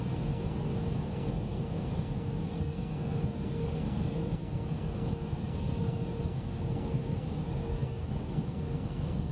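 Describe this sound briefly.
Steady cabin noise of an Airbus A319 on its landing approach, heard from a window seat over the wing: engine hum and rushing airflow.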